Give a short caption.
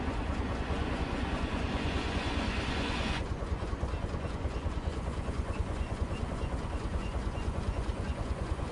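Vintage engine running steadily with a fast low throbbing pulse.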